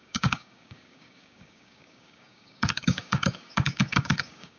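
Typing on a computer keyboard: a couple of keystrokes about half a second in, then a quick run of keystrokes from about three seconds in until shortly before the end.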